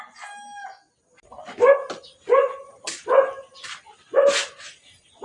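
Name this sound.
dog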